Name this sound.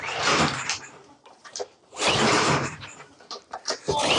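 lawn mower engine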